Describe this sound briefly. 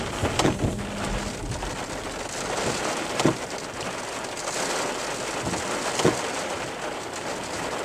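Heavy downburst rain drumming on the car, heard from inside the cabin, with a handful of sharp single knocks on the body.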